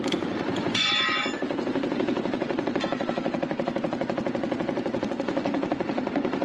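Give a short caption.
Wood lathe spinning a bark-covered, out-of-round log while a carbide-tipped turning tool cuts it, making a rapid, jackhammer-like chatter as the uneven log strikes the tool.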